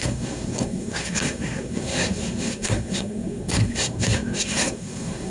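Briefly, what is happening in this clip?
Sharp, irregular taps and knocks of a snap-button setting tool being struck down onto a metal snap fastener set in a padded nylon jacket.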